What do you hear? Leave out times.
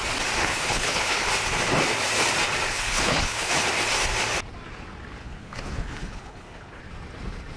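Wind buffeting the microphone on a moving long-tail boat, over the boat's engine and choppy river water.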